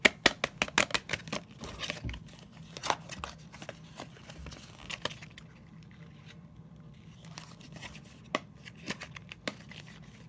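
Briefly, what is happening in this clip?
Paper and plastic packaging of a small puzzle-cube box being handled and torn open.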